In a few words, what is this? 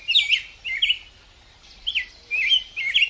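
bird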